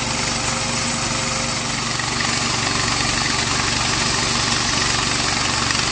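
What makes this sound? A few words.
sawmill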